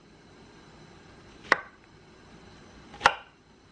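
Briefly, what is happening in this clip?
Chef's knife chopping a zucchini on a wooden cutting board.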